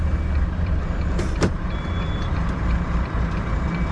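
Volvo lorry's diesel engine running steadily, heard from inside the cab, with a single sharp click about one and a half seconds in.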